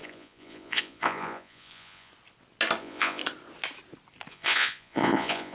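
Scattered small clicks and ticks of a Leatherman multitool and hard plastic crossbow parts being handled as an over-tightened screw is undone and the 3D-printed lock part is taken off, with a louder brief scrape just before the end.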